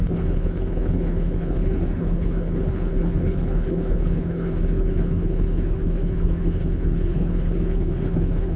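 Car driving at a steady speed: a constant low engine drone with road noise inside the cabin.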